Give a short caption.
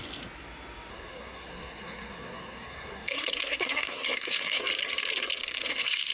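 Mustard seeds clicking and rattling as they are shaken out of a small container.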